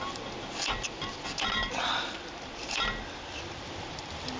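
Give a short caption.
Block of ice being cut or chipped.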